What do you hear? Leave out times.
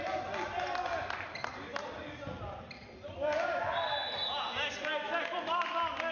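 Futsal being played in a large sports hall: the ball knocks off feet and the wooden floor again and again, with players calling out over it, all echoing in the hall.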